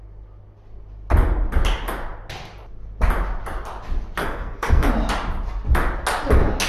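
Table tennis rally: the ball clicks sharply off rubber-faced rackets and the tabletop in quick alternation, roughly two hits a second, starting about a second in, over a low steady hum.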